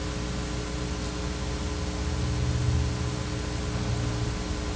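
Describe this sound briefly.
Steady electrical hum and hiss of room tone.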